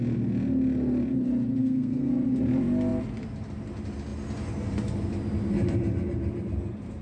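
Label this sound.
bus engine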